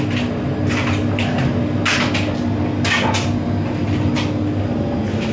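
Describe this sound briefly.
Front-loading washing machine running mid-wash: a steady motor hum with the drum turning, and the wet laundry inside knocking and clicking against the drum at irregular intervals.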